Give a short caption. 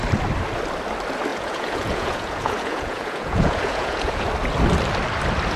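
River water flowing steadily over a shallow rocky stretch.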